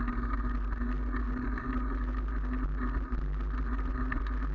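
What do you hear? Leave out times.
Steady wind buffeting and road-tyre noise on a handlebar-mounted camera's microphone while riding a bicycle on asphalt.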